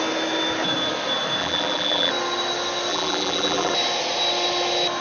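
Echo 58V brushless cordless leaf blower running hard, a steady rush of air with a high fan whine that shifts slightly in pitch a couple of times, as it blows water off a truck's wet paint.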